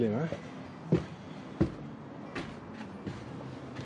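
Footsteps climbing wooden stairs: a knock of a shoe on a wooden tread about every 0.7 seconds, four in all.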